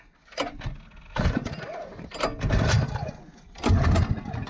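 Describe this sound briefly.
Recoil starter of a four-stroke petrol generator with a Honda engine being pulled again and again: several short rasping pulls as the engine cranks over without catching. The owner puts the hard starting down to the fuel being nearly used up.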